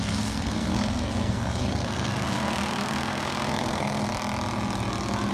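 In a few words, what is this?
race car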